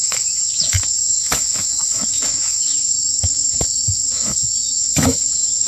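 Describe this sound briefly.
Steady chorus of insects, an even high buzzing, with sharp clicks and knocks scattered through it, a few of them louder than the rest.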